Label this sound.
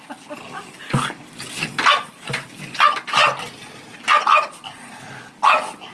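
dog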